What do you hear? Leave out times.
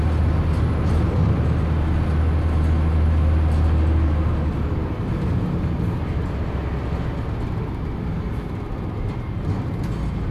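Vehicle interior noise while driving on a dirt road: a steady low engine drone over the noise of tyres on the road surface.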